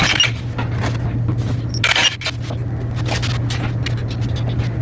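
Engine and transmission being shifted on an engine hoist: two short metallic scrapes, one just after the start and one about two seconds in, with light clinks in between, over a steady low hum.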